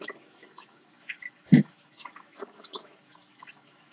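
Hands wrapping thread around a paper clip earring close to the microphone: scattered small clicks and ticks, with one louder knock about two seconds in.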